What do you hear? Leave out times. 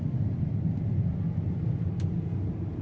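John Deere S780 combine harvester running steadily while cutting soybeans, heard from inside the cab as an even low drone. A few faint ticks are scattered through it.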